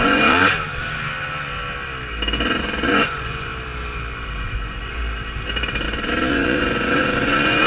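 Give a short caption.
Enduro dirt bike engine heard from the rider's helmet, revving up and down as it is ridden over a rough track, climbing in pitch under throttle several times.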